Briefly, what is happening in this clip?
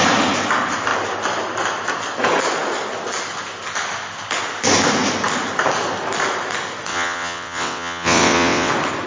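Table tennis ball clicking off the paddle and bouncing on the table, one serve after another.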